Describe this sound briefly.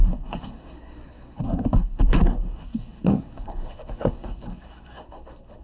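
A cardboard card box being handled with gloved hands: several sharp knocks and a stretch of rubbing and scraping as its security seal is worked at and the box is turned over.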